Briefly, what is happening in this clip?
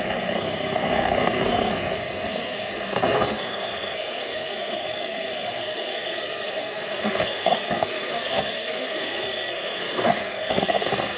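Electric mixer whipping cold milk with a powdered dessert mix, running steadily.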